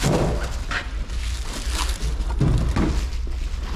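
Workshop room noise: a low steady hum with a few scattered knocks and clicks. The sharpest one comes near the end.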